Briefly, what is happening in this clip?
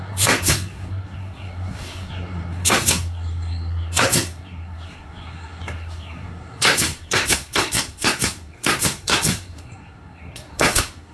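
Pneumatic staple gun firing staples through waterproof panel board into plywood.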